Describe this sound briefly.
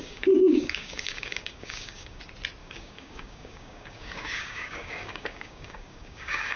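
A sheet of paper being folded by hand into an origami paper boat: scattered small crinkles, creasing snaps and short rustles.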